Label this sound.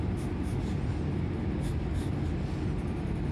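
pencil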